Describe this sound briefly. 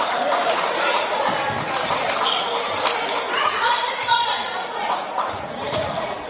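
Volleyballs being hit and bouncing on a hardwood gym floor, short echoing thumps over the steady calling and chatter of players and spectators in a large hall.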